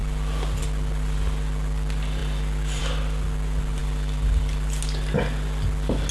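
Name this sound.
Lego bricks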